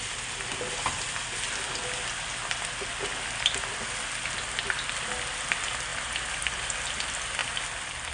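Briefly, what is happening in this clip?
Sliced onions frying in hot vegetable oil in a stainless steel wok.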